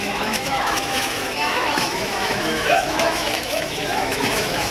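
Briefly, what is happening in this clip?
Many people talking at once in a crowded hall, children's voices among them: a steady hubbub of overlapping chatter.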